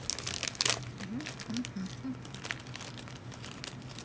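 Crinkly plastic Mini Cheddars snack packets rustling and crackling as they are opened and handled. The crackle is loudest about a second in and thins out toward the end.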